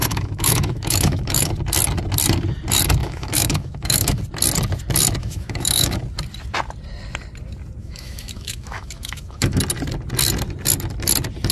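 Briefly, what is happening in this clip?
Ratchet wrench with a 10 mm socket clicking in quick runs while backing out the bolts of a car door's window regulator motor, with a few short pauses between runs.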